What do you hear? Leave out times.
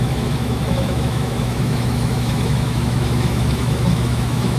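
Bashsea aquarium sump running: a steady low hum from its pumps, with water and air churning in the foaming protein skimmer.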